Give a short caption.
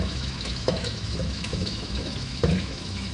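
Chicken eggs frying in hot oil in a wok with a steady sizzle.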